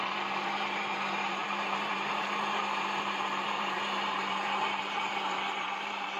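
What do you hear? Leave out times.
Electric blender running steadily, grinding sliced tomatoes and a little water into a smooth paste, with a steady low motor hum under the noise of the spinning blades.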